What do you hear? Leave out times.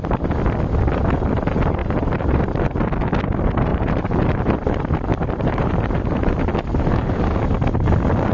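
Wind buffeting the microphone of a motorcycle on the move, over the bike's engine and tyre noise. The noise is steady and even, with no distinct knocks or changes.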